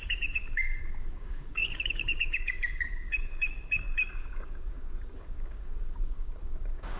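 Small birds chirping: repeated quick descending trills and short high chirps, over a steady low rumble. About seven seconds in the birdsong gives way to a steady hiss with scattered ticks.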